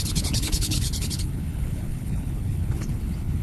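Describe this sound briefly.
Fast, continuous high squeaking from a drinking glass rubbed with a piece of foam (gabus), imitating the distress squeaks of a trapped bird to lure sunbirds.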